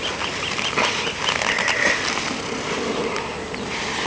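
A few faint clicks of a flathead screwdriver turning a stiff pipe-clamp screw, over a quiet outdoor background.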